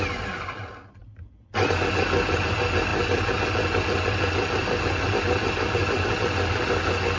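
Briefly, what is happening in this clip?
Electric blender running at speed, grinding chiles and broth into a sauce, with a steady high whine over its motor noise.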